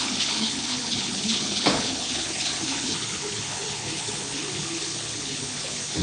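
Hot starch water from a pot of boiled rice being poured through a strainer into a kitchen sink, a steady splashing pour. There are a couple of short knocks early on and a dull thump near the end.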